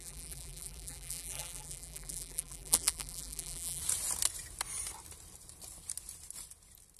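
Wood fire of sticks and kindling crackling, with a low rumble and scattered sharp pops, while the sticks are shifted by hand; it fades down near the end.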